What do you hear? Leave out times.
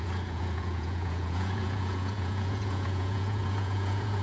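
Heavy diesel engine of earthmoving machinery running steadily.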